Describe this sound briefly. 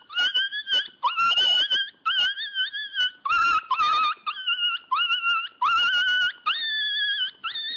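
Puppy crying loudly.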